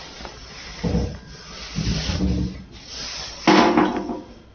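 Aluminium-profile kitchen cabinet doors being handled: rubbing and knocking, with one sharp bang about three and a half seconds in.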